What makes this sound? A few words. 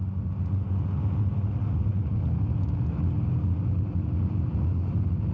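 car engine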